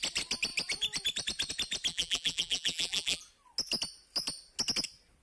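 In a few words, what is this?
lovebird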